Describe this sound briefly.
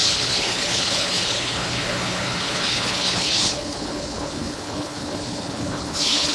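Montana Crystal Rock ski-grinding machine doing its wet stone pre-grind: a steady machine hum.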